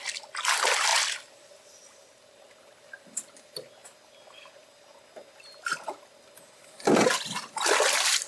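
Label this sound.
fish splashing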